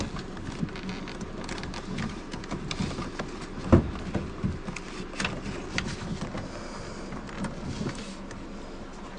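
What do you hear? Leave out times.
Clicks, taps and handling noise from hands working on a car's bare inner door and its plastic connectors and trim.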